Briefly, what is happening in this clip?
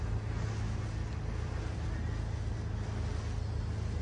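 Small water taxi's engine running steadily under way, a strong low hum, with water rushing along the hull beneath it.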